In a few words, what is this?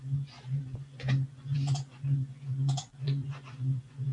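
computer mouse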